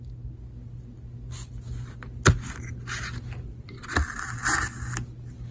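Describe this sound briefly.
Hand-sewing whip stitches: a needle and doubled thread drawn again and again through the fabric, making faint scratchy scrapes and small clicks, with several longer rasps as the thread is pulled snug.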